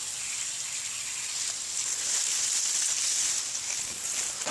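Steady hiss of water escaping under pressure from a leak in the supply pipe to a backflow preventer, where the pipe has been damaged and wrapped with tape. Grass rustles against the microphone near the end.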